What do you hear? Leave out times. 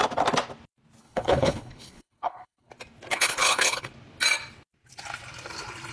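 Clicks, taps and knocks of plastic bins, lids and containers being handled and set down on a countertop.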